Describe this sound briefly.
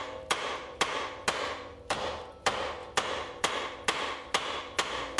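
Hard-plastic-faced hammer striking the top of an upper ball joint on an ATV's front A-arm.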